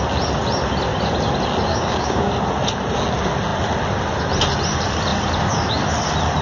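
Steady rain with small birds chirping repeatedly in short high calls.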